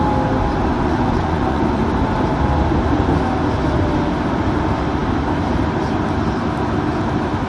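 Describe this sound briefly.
Nippori-Toneri Liner 330-series rubber-tyred automated guideway train running along its concrete guideway, heard inside the car: a steady rumble of tyres and running gear.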